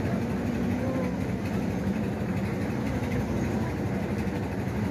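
Engine running steadily with an even, low hum that does not change.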